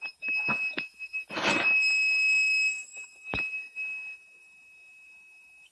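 Fire alarm control panel's built-in piezo buzzer sounding a steady high-pitched tone while the panel is in alarm from a tripped pull station, mixed with handling knocks, a loud rustle about one and a half seconds in and a sharp knock about three and a half seconds in. The tone cuts off suddenly near the end as the acknowledge button is pressed.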